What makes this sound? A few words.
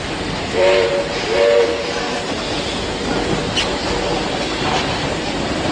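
train whistle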